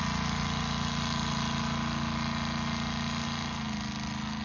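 Lifted mud truck's engine running steadily under load as it crawls through deep mud, its note shifting slightly about four seconds in.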